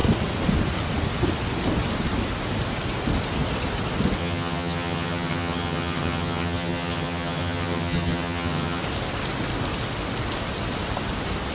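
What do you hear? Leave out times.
Heavy rain falling steadily.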